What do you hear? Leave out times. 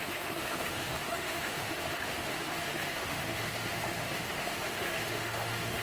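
Small garden-pond waterfall: water spilling steadily over a rock ledge and splashing into the pond below.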